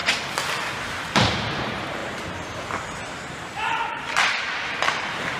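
Ice hockey play in an arena: sharp knocks of sticks and puck on the ice and boards, the loudest about a second in, over the steady noise of the rink. A short shout comes about three and a half seconds in.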